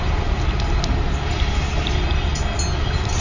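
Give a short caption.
Steady low mechanical rumble.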